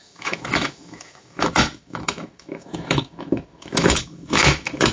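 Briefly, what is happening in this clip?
Plastic Optimus Primal action figure being handled, its limbs and parts moved: irregular sharp clicks and snaps of its plastic joints, with short rattling scrapes in between.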